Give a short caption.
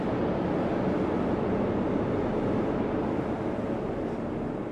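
Loud, steady rumble of a train in motion.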